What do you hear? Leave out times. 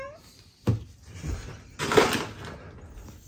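A domestic cat gives one short meow, its pitch rising and falling.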